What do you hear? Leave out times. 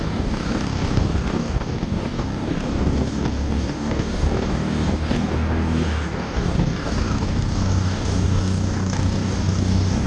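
Briggs & Stratton LO206 four-stroke single-cylinder kart engine running at racing speed on board a kart.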